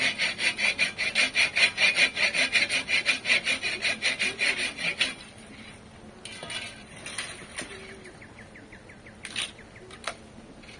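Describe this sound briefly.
Hand saw cutting wood in two spells of steady, rhythmic strokes.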